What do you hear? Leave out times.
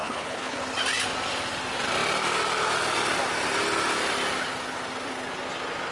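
A motor vehicle passes close by on a narrow street.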